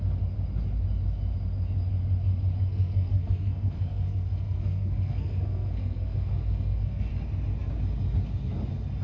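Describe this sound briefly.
Passenger train passing.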